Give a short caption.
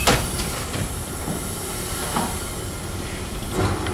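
Narrow-gauge sugar-mill steam locomotive standing in steam.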